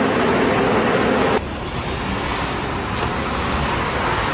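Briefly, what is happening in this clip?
Steady rumble and hum of a subway platform.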